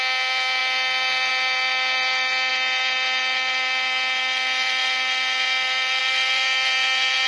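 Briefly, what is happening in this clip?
Electric oscillating multi-tool buzzing steadily at one constant pitch as its scraper blade works old Sikaflex sealant off the boat's hull.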